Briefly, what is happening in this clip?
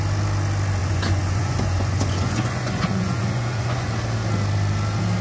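Yanmar ViO40-2 mini excavator's diesel engine running steadily as the arm and bucket dig, with scattered knocks of the bucket in the soil.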